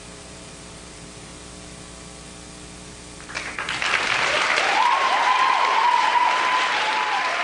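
Audience applause that starts about three seconds in and builds, with a drawn-out cheer rising above it; before it, only a low steady hum.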